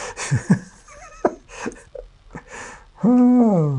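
A man breathing, with a few small clicks, then a drawn-out wordless vocal sound that falls in pitch in the last second.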